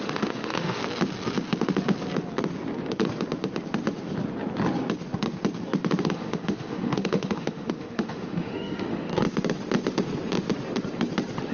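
Aerial fireworks bursting overhead: many sharp pops and crackles in quick, irregular succession, thickening into a dense flurry about nine seconds in.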